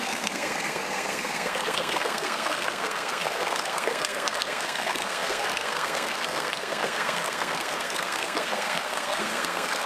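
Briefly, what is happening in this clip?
Stream flowing over rocks: a steady rush of water.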